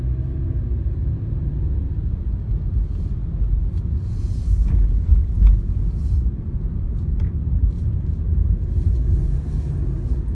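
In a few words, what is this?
car interior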